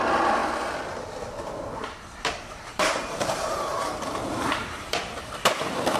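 Skateboard wheels rolling on pavement, with about six sharp clacks of the board striking the ground in the second half; the loudest comes near the end.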